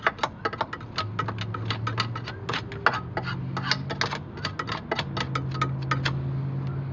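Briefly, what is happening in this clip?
Stiff detailing brush scrubbing dried mud and grime off a steering rack and its metal lines.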